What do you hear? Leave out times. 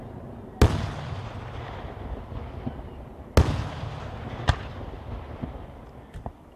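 Aerial fireworks shells bursting.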